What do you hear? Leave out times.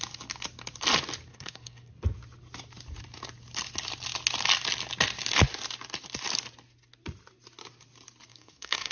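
Foil trading-card pack wrappers crinkling and tearing open in the hands, in irregular bursts with short pauses, and a couple of dull knocks.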